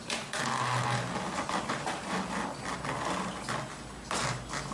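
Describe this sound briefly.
Plastic clicks and knocks from a child's pink toy vanity table being handled.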